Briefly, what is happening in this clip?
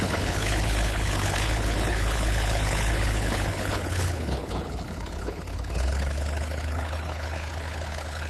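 Backhoe loader's diesel engine running steadily.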